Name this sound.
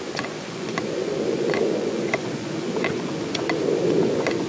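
chronograph button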